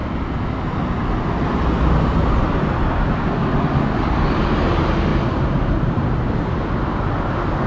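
Road traffic noise: a steady rush of passing vehicles, with one vehicle going by and growing louder about midway.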